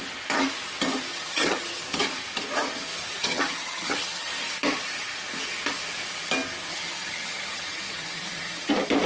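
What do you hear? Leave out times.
Chicken pieces sizzling in hot oil in a metal wok while being stirred.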